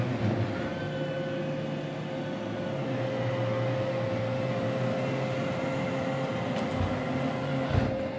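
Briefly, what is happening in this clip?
iRobot Roomba i3 robot vacuum running as it cleans a flat-woven rug: a steady motor whine with brush and suction noise.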